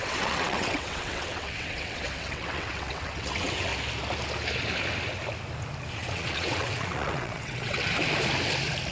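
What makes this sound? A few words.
wind and surf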